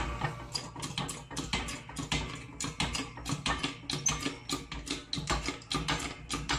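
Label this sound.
keyway broach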